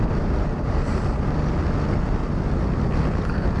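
Steady wind rush over the microphone of a motorcycle moving at highway speed, with a deep rumble of engine and road underneath.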